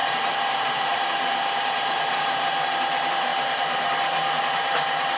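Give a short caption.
Metal lathe running with a steady motor and gear whine.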